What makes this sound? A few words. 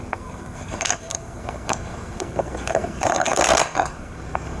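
plastic toy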